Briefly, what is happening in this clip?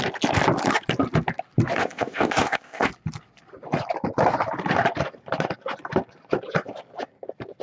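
Foil-wrapped Bowman Chrome trading-card packs crinkling and rustling as they are pulled out of their cardboard box and stacked, with small thumps of packs and box on the table.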